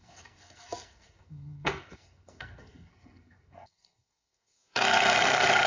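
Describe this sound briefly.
Table saw running, loud and steady, in two stretches.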